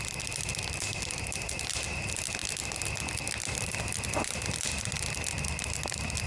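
Wood campfire of burning logs crackling and popping in quick, irregular snaps as it throws up sparks, over a faint steady high-pitched hum.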